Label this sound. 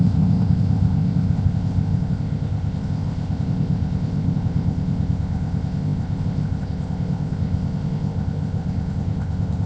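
engine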